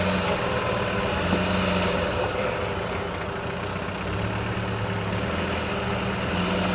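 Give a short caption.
Land Rover Discovery 1's 300Tdi four-cylinder turbo-diesel engine working at low revs as the truck crawls up a rocky climb, the revs rising and falling as the driver feeds throttle over the ledges.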